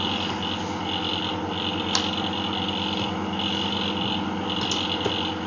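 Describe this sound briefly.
A steady low hum made of several constant tones.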